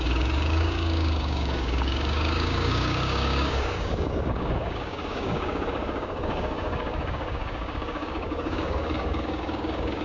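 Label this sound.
engine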